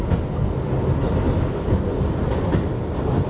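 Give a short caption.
A 7 train subway car pulling away and picking up speed on the elevated line.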